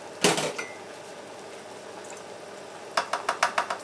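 A spoon knocking and scraping against a glass jar of pesto: one sharp knock about half a second in, then a quick run of clinks, several a second, near the end.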